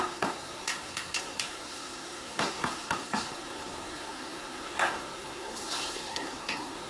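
Metal ladle knocking against steel pots and a strainer, a run of sharp clinks in quick clusters, with red liquid pouring and splashing between them.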